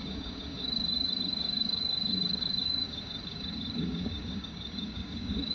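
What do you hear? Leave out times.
Cricket trilling at night in a steady, high-pitched trill.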